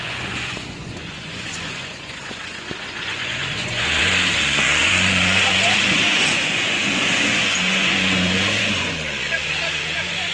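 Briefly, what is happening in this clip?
Off-road racing jeep's engine revving hard, its pitch rising and falling again and again as it is driven through the course.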